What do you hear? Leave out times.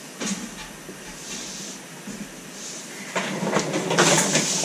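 Steady low room hiss.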